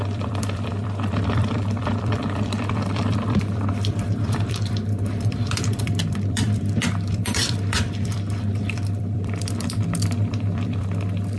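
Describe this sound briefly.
Creamy sauce simmering in a nonstick frying pan on an induction cooktop over a steady low hum. Scattered sharp clicks and taps come from a spoon, a sauce bottle and tongs against the pan.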